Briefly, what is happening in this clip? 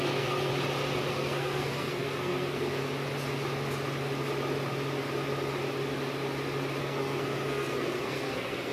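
Broan wall-mounted fan-forced electric heater running: its fan motor gives a steady low hum over the even rush of air through the grille.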